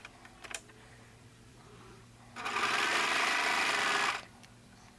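Baby Lock Celebrate serger running in one short steady burst of about two seconds, starting about two seconds in, serging a seam in knit fabric, then stopping abruptly. Two faint clicks come before it.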